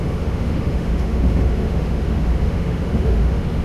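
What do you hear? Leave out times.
Diesel railcar running at speed through a long tunnel, heard from inside the car: a steady low rumble of engine and wheels on the rails, with a constant hum.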